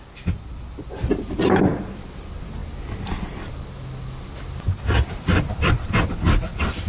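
Scissor blades being worked into the gap between two pine boards: wood and metal rubbing and scraping, loudest once about one and a half seconds in. Then a quick run of sharp clicks, about three a second, as one-handed bar clamps are squeezed tight on the boards.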